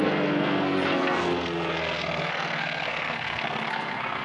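Propeller aircraft engine heard as the plane flies past, its note dropping in pitch over the first couple of seconds as it goes by, then running on steadily.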